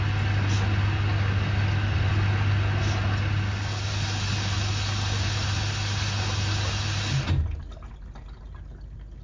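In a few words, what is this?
washing machine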